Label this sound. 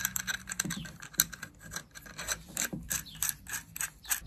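lamp parts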